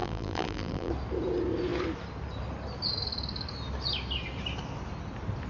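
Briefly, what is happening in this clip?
Small birds chirping and trilling on and off.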